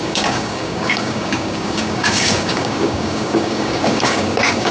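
Scattered light clicks and rustles from Border Collie puppies scampering about on the floor, with a short hissing rustle about halfway through and one sharper knock near the end.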